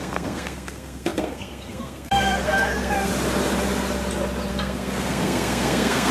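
A rooster crowing: one call just after the scene changes and a shorter one near the end, over a steady low hum.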